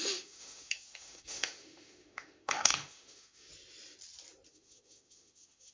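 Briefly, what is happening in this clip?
Scratchy rubbing of an eyeshadow brush and hands close to a phone's microphone, with a few knocks of handling.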